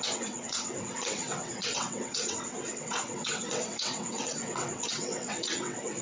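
Wet chewing and lip-smacking of a mouthful of rice and kadhi (yogurt curry), with sharp smacks about twice a second.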